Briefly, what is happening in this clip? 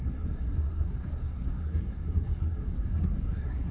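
Steady low rumble of a vehicle's engine and road noise, heard from inside the cab while driving.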